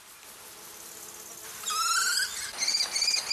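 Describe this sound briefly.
Common kestrels at the nest giving shrill, rapidly repeated trilling calls, each run opening with a short rising note.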